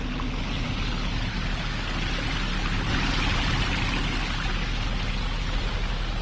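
Small waterfall rushing steadily, with a faint low hum underneath.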